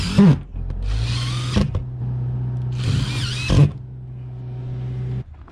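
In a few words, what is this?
impact driver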